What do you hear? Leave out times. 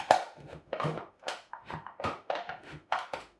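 Cheap retractable-blade knife slicing through the thin aluminium wall of a drinks can: a long run of short scraping clicks in quick clusters.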